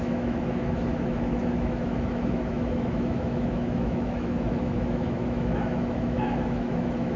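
Steady room tone: a constant low hum with an even hiss behind it, like an air conditioner or fan running.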